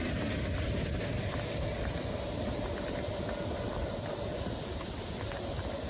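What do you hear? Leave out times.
Riding in a motor rickshaw on a wet road: its small engine running steadily under a low rumble and the hiss of tyres on wet asphalt.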